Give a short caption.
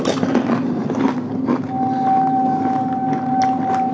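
Crisp hollow pani puri shells being cracked open and crunched while eating, heard as scattered sharp crunches and clicks over a steady low hum.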